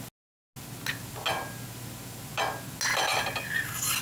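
Metal tongs clinking and scraping against a stainless steel pan as caramelized apple slices are slid out onto a ceramic plate. There is a run of short clinks, busiest about three seconds in, and the sound drops out briefly near the start.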